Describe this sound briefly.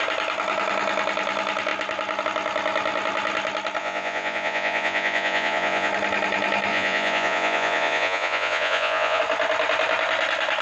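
Belt-driven high-pressure plunger pump and its single-phase electric motor running, giving a steady, rapid, even pulsing clatter.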